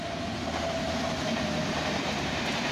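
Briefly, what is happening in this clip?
Shatabdi Express passenger coaches passing at speed: a steady rushing of wheels on rail with clickety-clack over the joints.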